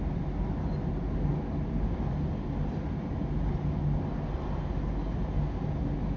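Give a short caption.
Inside a JR West 223-0 series electric train with Toshiba GTO-VVVF drive: a steady running rumble of wheels on rail and traction gear, heard from the motor car while the train is under way.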